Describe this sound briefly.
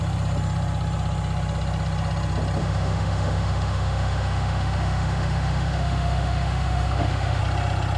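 Diesel engine of a freshly serviced JCB backhoe loader running steadily while the machine is driven and tested.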